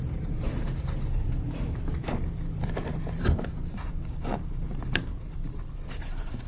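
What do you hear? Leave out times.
Sharp metal clicks and clinks as centrifugal clutch shoes are fitted onto a motorcycle clutch carrier plate by hand.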